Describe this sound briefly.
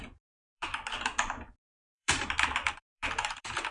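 Typing on a computer keyboard.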